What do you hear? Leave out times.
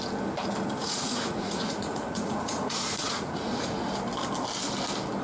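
Close-up chewing of a mouthful of crisp, breaded fried food, heard as a series of irregular crunches and crackles.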